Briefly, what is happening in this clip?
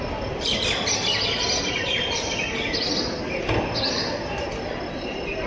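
Small birds chirping in short repeated calls over a steady outdoor background hiss.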